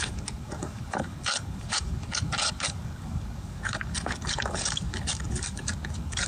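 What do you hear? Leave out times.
Irregular sharp clicks and scrapes of shells and gravel as someone digs through the sandy shore by hand for clams.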